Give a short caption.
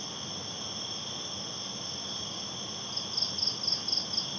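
Night chorus of crickets and other insects, several steady high trilling tones running together.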